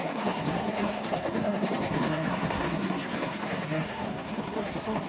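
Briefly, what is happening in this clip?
Motor- and V-belt-driven double-geared steel chaff cutter running steadily under load, chopping dry fodder stalks as they are fed in.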